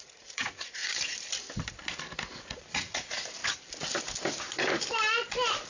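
Hard plastic armor pieces clicking and rattling as they are handled and snapped onto a toy robot. A child's high-pitched voice comes in near the end.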